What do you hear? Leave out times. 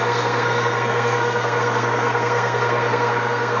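A 13x40 metal lathe switched on and running steadily, a constant hum of motor and gearing with several steady whining tones.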